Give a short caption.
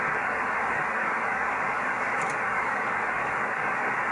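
Steady hiss and static from a Yaesu HF transceiver's receiver on an empty frequency, limited to the narrow voice-width passband.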